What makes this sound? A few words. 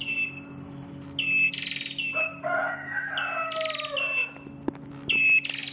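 songbird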